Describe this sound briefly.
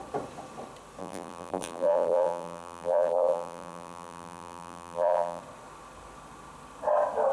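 Hoover Optima OPH714D washing machine in its main wash.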